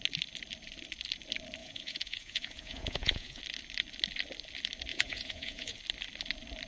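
Underwater sound picked up by a submerged camera: a dense, steady crackle of fine clicks, with a brief low thump about three seconds in as a gloved hand handles an inflated puffer fish close to the lens.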